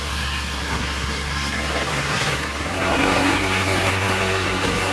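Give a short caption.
Engine of a Thai long-tail canal boat running steadily under way, heard from on board, with water splashing along the hull.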